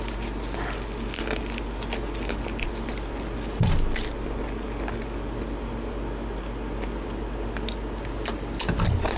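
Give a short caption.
Biting and chewing crispy fried chicken coated in cheese seasoning: repeated sharp crunches of the crust.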